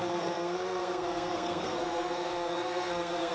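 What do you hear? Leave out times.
DJI Phantom 4 quadcopter hovering low, its four propellers giving a steady buzz of several pitches that waver slightly as the motors adjust, while it eases lower.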